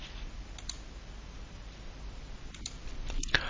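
A few computer mouse clicks over faint room hiss.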